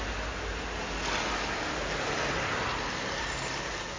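Road traffic noise, a steady low rumble that swells for a couple of seconds in the middle, as a vehicle passing by would, then eases off again.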